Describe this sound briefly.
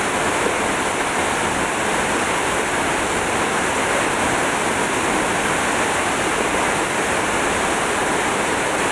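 La Fortuna Waterfall plunging into its pool: a steady, unbroken rush of falling water.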